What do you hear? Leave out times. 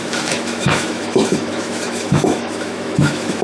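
Wooden rolling pin working dough on a silicone baking mat over a wooden table: a series of soft, irregular knocks as the pin is rolled, pressed and set down.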